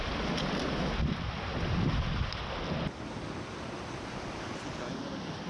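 Surf washing over rocks and kelp, with wind buffeting the microphone; the wind rumble drops away suddenly about three seconds in.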